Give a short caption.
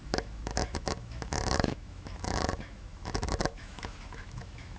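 Close-miked ASMR scratching and tapping on a Wenchang tower, a small pagoda ornament. A low rumble of handling comes first.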